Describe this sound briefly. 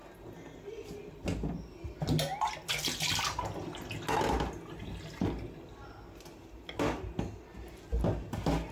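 Kitchen tap running water into a stainless steel sink over chhena curds in a cloth-lined strainer, a rinse with cold water.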